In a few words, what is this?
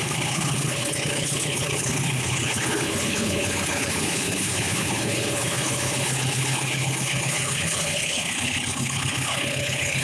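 level crossing alarm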